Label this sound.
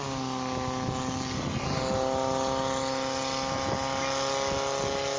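fire pump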